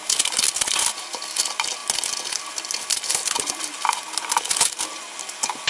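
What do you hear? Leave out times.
Masking tape being peeled off a climbing shoe and handled: irregular crackling, rasping tears and crinkling, with sharp clicks here and there.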